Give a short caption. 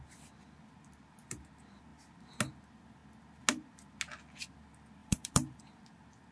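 Small plastic building bricks clicking and snapping as they are pressed together and handled: irregular sharp clicks, a few much louder snaps.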